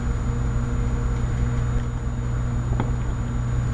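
Steady low electrical hum with a thin constant high whine above it, and a faint click about three seconds in.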